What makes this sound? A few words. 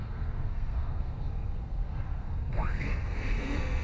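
RC airplane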